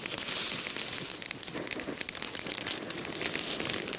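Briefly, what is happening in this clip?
Dry-grass tinder bundle catching fire, with dense, irregular crackling and popping as the grass burns.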